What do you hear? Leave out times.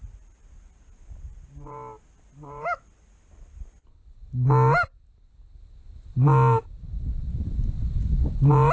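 Canada goose honks.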